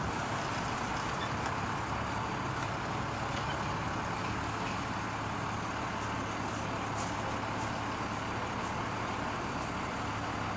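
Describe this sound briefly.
Ford F800's Cummins 5.9-litre diesel engine running steadily with a low hum, driving the hydraulic hoist as the chipper dump body tilts up.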